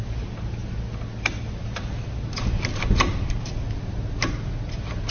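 Scattered light clicks and ticks as the replacement carburetor and the auger's throttle are handled while the throttle cable is hooked up, over a faint low hum. The clicks come irregularly, bunched together about halfway through, with a sharper click near the end.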